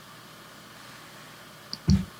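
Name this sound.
click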